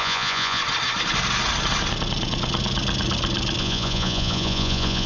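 2001 Yamaha Vino scooter's small two-stroke engine being turned over by its electric starter and catching after about a second and a half, then running steadily at idle. This is its first start on a freshly rebuilt carburettor.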